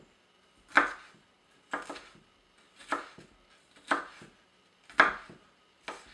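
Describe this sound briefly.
Kitchen knife dicing red bell pepper on a wooden cutting board.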